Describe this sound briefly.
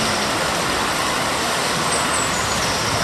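Steady rushing of running water, like a stream.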